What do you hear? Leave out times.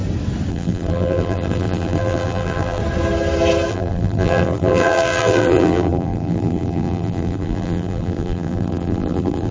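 CSX freight train passing with a steady low rumble.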